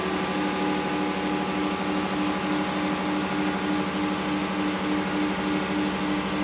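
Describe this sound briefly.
Steady drone of running engine-room machinery: a constant low hum with a fast, even pulse in it.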